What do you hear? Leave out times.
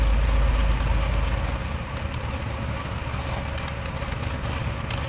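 Tailoring shears snipping through folded paper, a run of short crisp cuts with paper rustling as the neck pattern is cut out.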